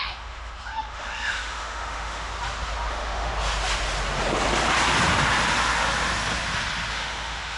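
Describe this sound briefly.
Footsteps on a leaf-covered woodland path, with wind rumbling on the microphone.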